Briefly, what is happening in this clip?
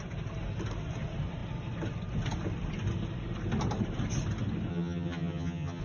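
John Deere 6215R tractor's six-cylinder diesel engine running steadily under load while ploughing, heard from inside the cab as a low drone.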